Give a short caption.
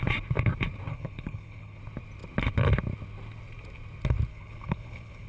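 Ford Bronco's 351 Windsor V8 running low and steady as the truck crawls over rocks.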